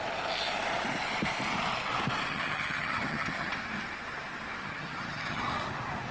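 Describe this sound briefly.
Large fire burning: a steady rushing noise broken by scattered sharp cracks and pops.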